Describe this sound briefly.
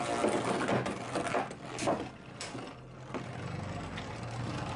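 Two Beyblade Burst spinning tops, Judgement Joker and Turbo Spriggan, spin in a hard plastic stadium, clacking sharply against each other again and again as they collide.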